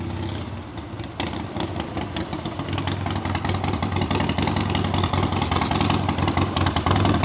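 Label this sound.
motorcycle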